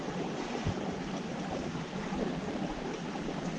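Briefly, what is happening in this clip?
Small mountain stream running steadily over rocks.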